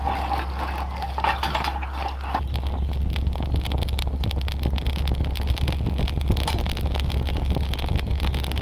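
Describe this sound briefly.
Kindling fire crackling and popping inside a small folding steel wood stove as it catches.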